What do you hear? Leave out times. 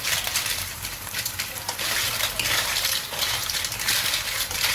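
Clams in their shells being stirred in a wok of hot cooking liquid with a wooden spatula: a steady hiss with many sharp clicks as the shells clatter against each other and the pan.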